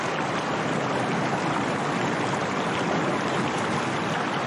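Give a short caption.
Steady flowing water, like a stream or small waterfall running over stone. A faint high chirping comes in a few times.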